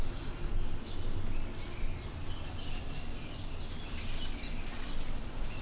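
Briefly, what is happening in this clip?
Outdoor ambience: a low, uneven rumble on the microphone with birds chirping faintly in the background.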